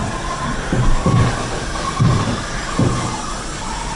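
Four dull thumps and knocks as an adult climbs into a fibreglass school-bus kiddie ride, feet landing in its footwell and body bumping against the shell, with a tight squeeze to get in.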